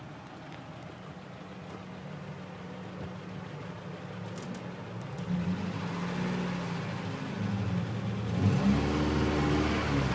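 Toyota 22RE 2.4-litre four-cylinder engine pulling under load as the lifted truck crawls forward, its front wheel rising. The engine grows louder about halfway through and is loudest near the end.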